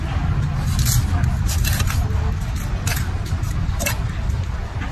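Short, crisp scrapes and crunches of dry, gritty soil as hands and a small metal garden trowel press and pack it into a plastic pot, about five in all, over a steady low rumble.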